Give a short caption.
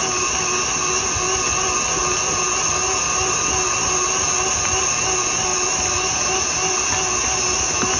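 KitchenAid Artisan stand mixer running steadily, its motor giving a constant whine as the dough hook kneads stiff bread dough in the steel bowl.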